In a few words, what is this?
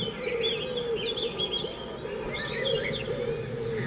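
model train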